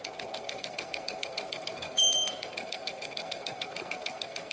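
Sewing machine running steadily, its needle stitching in a rapid, even rhythm. A brief high ping sounds about two seconds in.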